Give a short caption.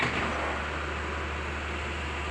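Diesel engine of a Hitachi wheeled excavator running steadily as a low hum, with irregular bursts of clatter and noise over it.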